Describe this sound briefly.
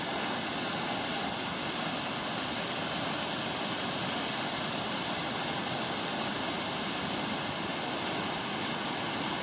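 Waterfall pouring over a rock ledge into a pool, a steady rushing of falling water.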